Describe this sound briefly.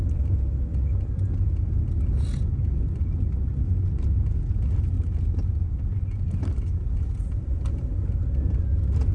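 Car cabin noise while driving over a rough, worn road: a steady low rumble of tyres and engine, with scattered small knocks and rattles.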